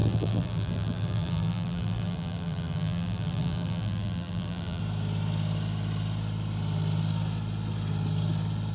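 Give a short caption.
John Deere 5036D tractor's three-cylinder diesel engine running at a steady speed under load, pulling a fully loaded trolley: a continuous low drone with a slight regular pulse.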